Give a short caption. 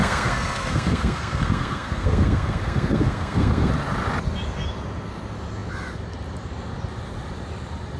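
Roadside traffic.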